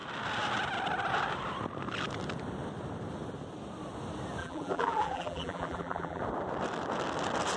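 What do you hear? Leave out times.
Wind buffeting the phone's microphone on an open sea bridge: a loud, steady rumble, with road traffic passing on the bridge.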